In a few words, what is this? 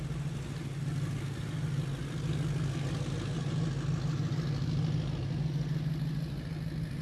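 boat engine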